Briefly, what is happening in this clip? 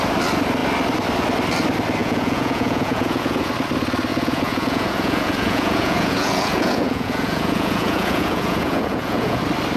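Dirt bike engine running on the trail, its pitch rising and falling with the throttle.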